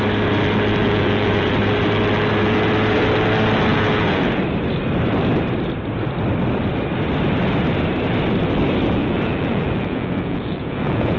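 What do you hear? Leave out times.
Onboard sound of a radio-controlled model aircraft's motor and propeller running at a steady, even pitch, close to the microphone.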